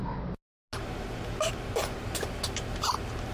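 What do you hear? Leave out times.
A person's voice, warped in speed, in three low, drawn-out syllables. After a short silent gap it gives way to a scatter of short squeaks and clicks.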